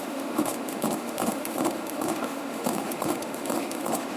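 A handheld paper punch tool clicking repeatedly on small pieces of cardstock: about a dozen sharp clicks, roughly three a second, starting about half a second in.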